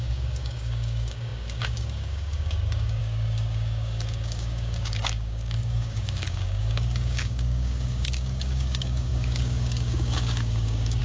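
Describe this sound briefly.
Off-road vehicle engine running with a low, steady drone that dips briefly a few times, with scattered clicks and rattles over it.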